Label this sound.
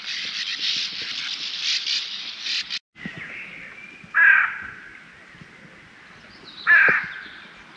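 bird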